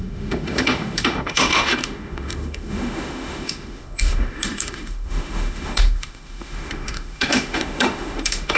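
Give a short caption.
Hand socket ratchet clicking as it is worked back and forth on the seat-mount bolt of an electric dirt bike.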